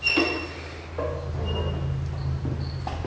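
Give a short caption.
A lifter's short, forceful breaths and shuffling steps as she walks a loaded barbell out of the squat stands and braces, with a couple of brief metallic clinks from the bar and plates, over a steady low hum.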